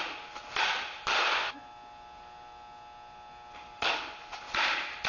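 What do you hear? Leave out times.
Fastpitch softball pitching.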